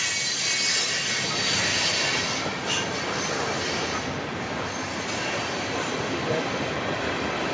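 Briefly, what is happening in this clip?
Freight cars of a long mixed freight train rolling past close by.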